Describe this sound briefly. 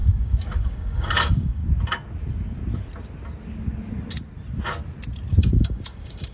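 Wind buffeting the microphone, with scattered metallic clanks and rattles as a dirt bike is pushed up the ramp of a Mototote M3 hitch carrier and settles into its wheel chock.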